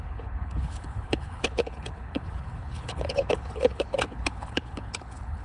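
Plastic mini food chopper being pressed down by hand again and again, a run of sharp uneven plastic clacks as its blades chop dill in oil, over a low steady rumble.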